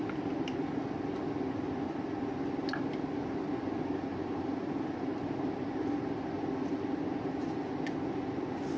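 Avocado chunks set by hand into a plastic chopper bowl, giving a few faint soft taps and clicks over a steady background hum.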